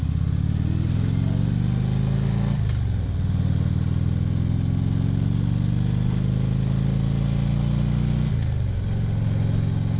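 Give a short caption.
2014 Harley-Davidson Ultra Classic Limited's V-twin engine accelerating away from a stop, its pitch climbing through the gears.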